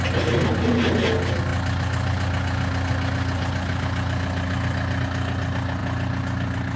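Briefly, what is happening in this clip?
Steyr tractor's diesel engine idling steadily.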